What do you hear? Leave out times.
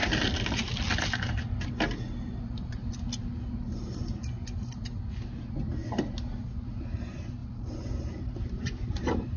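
Metal clinks and rattles from a ratchet wrench tightening the negative cable onto a lithium battery terminal.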